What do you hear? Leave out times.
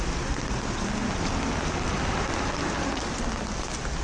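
Rain falling steadily, with many scattered drops ticking close by.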